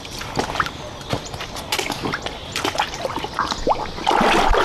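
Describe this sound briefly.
Rain boots wading through a shallow, rocky stream: irregular splashes and sloshing water over the stream's steady trickle.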